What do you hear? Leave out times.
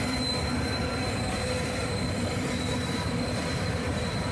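Freight train of autorack cars rolling past, its steel wheels squealing against the rails.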